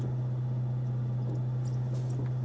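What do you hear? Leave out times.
Dodge Charger running at idle, heard from inside the cabin as a steady low hum, while the windshield wipers sweep the glass with a few faint, short squeaks from the blades.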